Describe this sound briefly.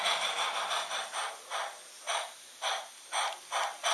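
H0 scale model train running along the layout's track, heard from a camera riding on it.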